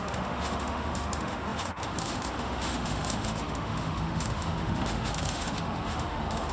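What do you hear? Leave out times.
Outdoor road-traffic ambience.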